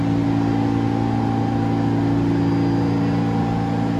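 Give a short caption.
New York City subway train humming steadily in the station, several held tones over a rushing noise.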